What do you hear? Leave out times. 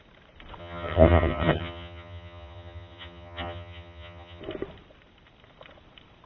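Muffled water noise heard through an underwater camera housing: mostly faint.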